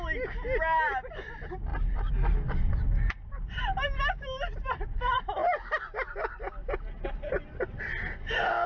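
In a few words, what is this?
police siren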